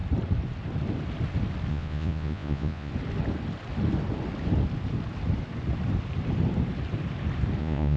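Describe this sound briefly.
Wind buffeting the camera's microphone outdoors: an uneven, gusting rumble that rises and falls throughout.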